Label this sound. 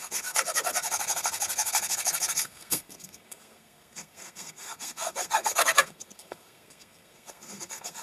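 hand saw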